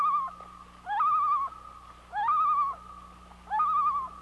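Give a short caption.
Common loon calling.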